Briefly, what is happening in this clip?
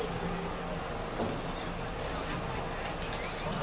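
Outdoor ambience at a rugby field: distant shouts from players and spectators over a steady low rumble.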